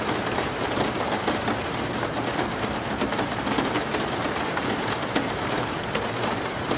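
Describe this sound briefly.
Steady rain falling, an even hiss of raindrops with faint scattered patter.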